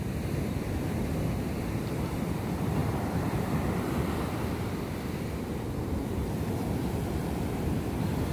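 Ocean surf breaking and washing up a sandy beach: a steady rush of noise that swells and eases slightly as the waves come in.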